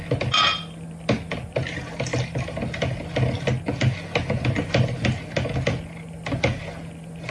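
A utensil stirring tamarind water in a container, clicking and knocking against its sides about four times a second, with one louder ringing clink about half a second in.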